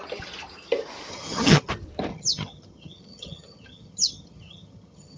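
A brief rushing noise ending in a knock about one and a half seconds in, then a house sparrow chirps: two sharp, downward-sliding chirps about two seconds apart, with fainter short chirps in between.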